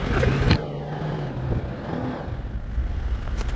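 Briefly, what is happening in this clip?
Jeep Wrangler driving off-road at low speed.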